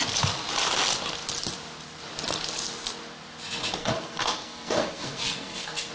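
Foil wrappers of Topps Series 2 trading-card packs crinkling as the packs are handled and shuffled, in a handful of short, separate crinkles, the sharpest about two and a half, four and four and a half seconds in.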